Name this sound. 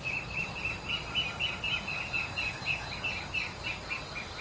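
chirping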